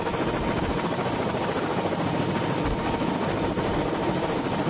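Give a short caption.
Helicopter running with its rotor turning, heard from inside the cabin: steady engine and rotor noise with a thin whistle.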